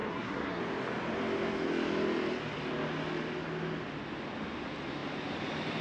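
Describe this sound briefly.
City street traffic.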